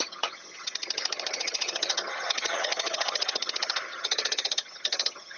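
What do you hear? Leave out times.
Wooden mallet tapping a carving chisel into a wooden panel.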